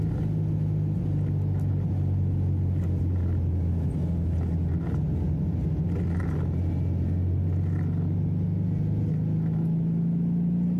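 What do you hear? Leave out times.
Vintage racing car's engine running at speed, heard from the cockpit.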